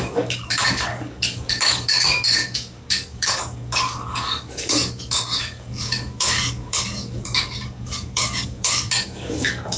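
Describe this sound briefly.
Spoons clinking and scraping against soup bowls and dishes during a meal, in short, irregular clinks throughout.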